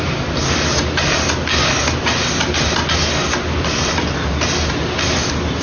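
Short, quick puffs of breath blown through a metal straw onto wet ink on a plastic sheet, a hissy series of about two or three puffs a second.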